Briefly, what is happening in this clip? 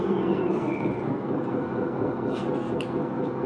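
Simulated truck engine from the sound ESC of a LESU 1/14 MAN 8x8 RC truck.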